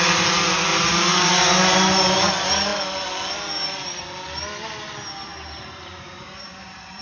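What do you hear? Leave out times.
DJI Phantom 3 Standard quadcopter's propellers and motors whirring.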